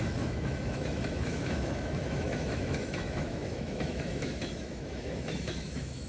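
Open-top gravel hopper cars of a freight train rolling past close by: a steady low rumble with wheels clicking over the rail joints, easing off slightly near the end as the last car goes by.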